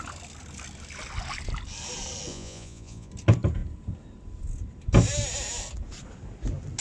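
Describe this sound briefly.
Fishing reel whirring as line is wound in, in two short spells, with a couple of sharp knocks in between.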